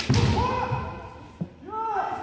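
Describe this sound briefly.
Kendo fighters' kiai shouts, drawn-out and rising and falling in pitch.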